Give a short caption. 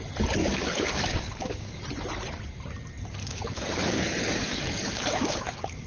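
Water trickling and pouring.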